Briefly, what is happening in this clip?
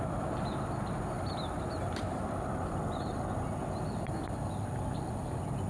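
Outdoor roadside ambience: a steady low rumble and hiss.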